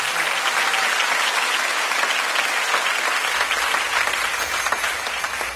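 Large theatre audience applauding steadily, easing off slightly near the end, with a low rumble joining partway through.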